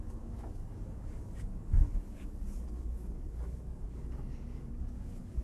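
Low steady rumble with a few scattered thumps and faint clicks, the loudest thump about one and a half seconds in: footsteps and camera-handling noise while walking down a yacht's interior stairs.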